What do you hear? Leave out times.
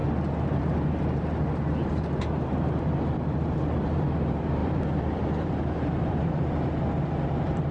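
Airliner cabin noise in flight: a loud, steady low roar of engines and airflow.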